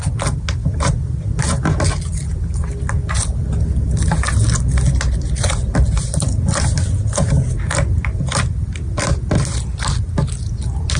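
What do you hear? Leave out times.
Fingers poking, pressing and squishing a lump of white slime with beads mixed in, giving many irregular sticky clicks, pops and crackles.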